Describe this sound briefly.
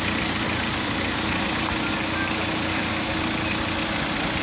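Renault Kangoo van's engine running at low revs with a steady low hum while it reverses a boat trailer slowly down a slipway.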